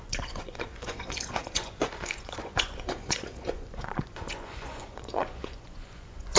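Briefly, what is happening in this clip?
Close-miked chewing and biting of biryani rice and chicken curry eaten by hand, with many irregular sharp mouth clicks and smacks.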